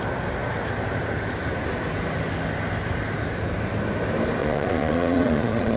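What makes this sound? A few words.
street traffic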